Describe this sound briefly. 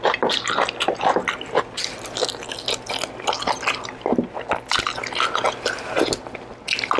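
Close-miked mouth sounds of a person eating oxtail kare-kare with rice and vegetables by hand.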